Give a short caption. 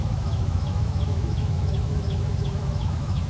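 Outdoor ambience.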